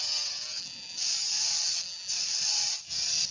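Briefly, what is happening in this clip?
Small handheld motor with a sandpaper drum sanding a strip of white PVC.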